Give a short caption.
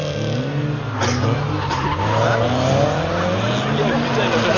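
Rally car engines revving hard through a tight bend, the pitch rising and falling with throttle and gear changes.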